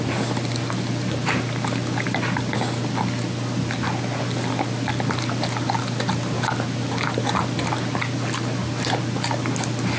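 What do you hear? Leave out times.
A dog gnawing on a Busy Bone chew: faint, irregular crunching and clicking bites throughout, over a steady low hum.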